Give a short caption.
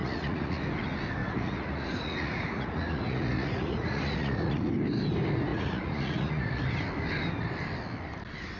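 Birds calling, with repeated cawing, over a steady low background rumble.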